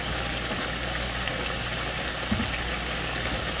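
Salmon croquettes frying in oil in a cast-iron skillet: a soft, steady sizzle and bubbling with small crackles. A faint thump about two and a half seconds in.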